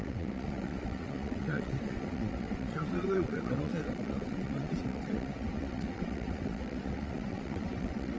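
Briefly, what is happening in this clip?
Steady hum of an idling car with its air conditioning running, heard from inside the cabin, with a few quiet spoken words over it.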